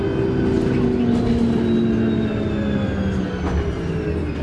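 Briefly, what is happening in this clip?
Cabin sound of a 1998 New Flyer C40LF bus under way: its Cummins Westport C Gas Plus natural-gas engine and Voith D863.3 three-speed automatic transmission give a steady drone with a whine that falls slowly in pitch as the bus slows.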